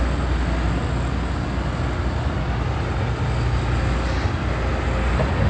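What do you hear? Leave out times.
Kobelco excavator's diesel engine running steadily with a low rumble.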